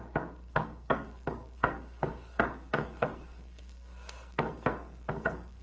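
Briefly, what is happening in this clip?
A chip brush dabbing epoxy resin into fiberglass cloth on a wooden paddle blade to wet it out.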